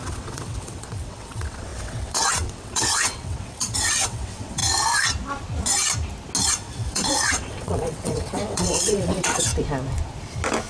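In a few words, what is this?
spatula scraping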